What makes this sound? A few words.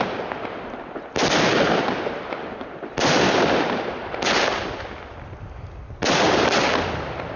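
fireworks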